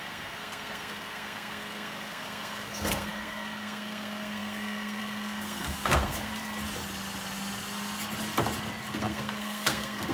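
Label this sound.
garbage truck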